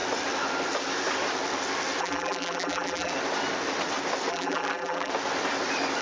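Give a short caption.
Diesel-hauled passenger train running along the track, heard from on board: a loud, steady rush of wheels on rails.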